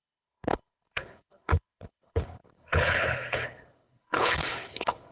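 Footsteps climbing concrete stairs: a few sharp knocks about half a second apart. Then two brief rushes of noise, about a second apart.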